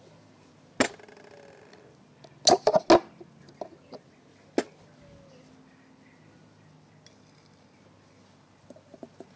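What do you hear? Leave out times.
Glassware being handled.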